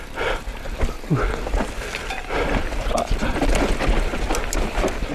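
Mountain bike descending a very steep, rough trail: steady wind rumble on the camera mic, with irregular knocks and clatter from the bike over the ground.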